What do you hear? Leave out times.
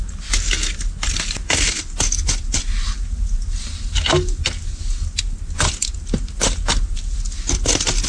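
Eggs and tomatoes frying in a pan over wood embers, sizzling, with many sharp clicks from crackling embers and the pan scraping on the hearth.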